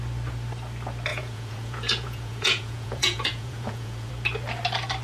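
A few sharp clicks and knocks from a plastic drink bottle being handled, heard between about two and three and a half seconds in, over a steady low hum.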